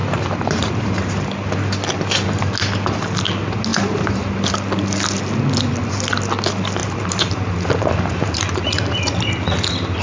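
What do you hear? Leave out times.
Close-up eating sounds of a person chewing mouthfuls of rice and curry, with many short wet mouth clicks and smacks. A steady low hum runs underneath.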